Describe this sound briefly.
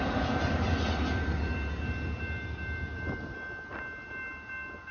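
Grade-crossing warning bell ringing steadily in a fast pulsing rhythm.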